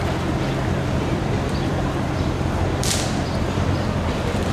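City street traffic noise with a steady low engine hum, and one short, sharp hiss about three seconds in.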